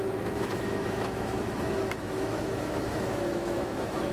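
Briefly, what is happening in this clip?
An engine running steadily at high revs, its pitch wavering a little, while a vehicle stuck in deep mud is pulled on a tow strap.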